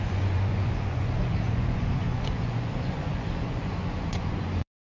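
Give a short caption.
Steady street traffic noise with a low engine rumble and no speech.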